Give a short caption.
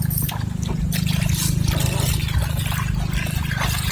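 Water trickling and gurgling over a steady, finely pulsing low hum.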